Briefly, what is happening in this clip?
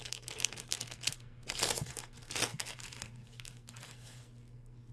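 Foil wrappers of 2017/18 Upper Deck SP Game Used Hockey card packs being torn open and crinkled, with clicks and taps of the card box and cards being handled.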